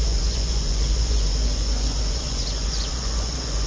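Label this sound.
insects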